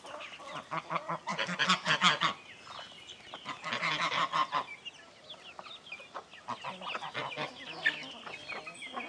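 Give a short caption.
A flock of chickens clucking and calling while feeding, many short calls overlapping.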